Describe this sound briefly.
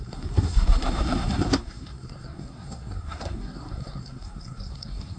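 Adult pigeon flapping its wings as it takes off from the nest box.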